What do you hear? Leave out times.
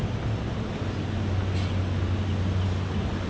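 Steady rumble and running noise of a moving vehicle.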